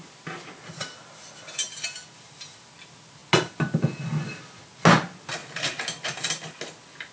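Aluminium extrusion profiles and a corner bracket being handled and fitted with a small precision screwdriver: scattered light metallic clicks and taps, with sharper knocks about three and four and a half seconds in, the second the loudest.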